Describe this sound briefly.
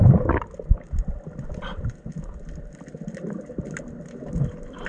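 Underwater sound picked up by a camera in its housing.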